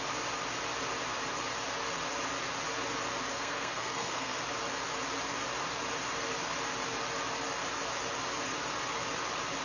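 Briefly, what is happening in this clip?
Laser engraving machine running while it engraves a photo onto a plaque: a steady, unchanging fan-like whir.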